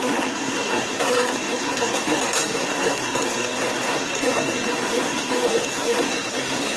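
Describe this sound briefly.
Craftsman Atlas metal lathe running, its motor and drive humming steadily as a parting tool is fed into the spinning workpiece.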